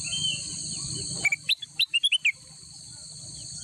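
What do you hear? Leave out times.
A caged kutilang emas bulbul singing close by.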